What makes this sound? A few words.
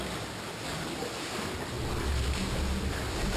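ocean waves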